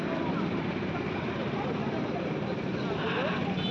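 Steady road traffic noise, an even rush of vehicles passing by without a break.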